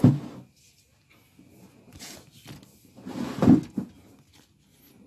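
Stiff leather collar strips handled on a cardboard work surface: three short bursts of rustling and knocking, at the start, a little before the middle and around two-thirds through.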